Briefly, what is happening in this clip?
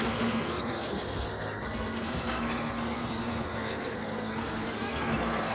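Shark Navigator upright vacuum running steadily on a rug.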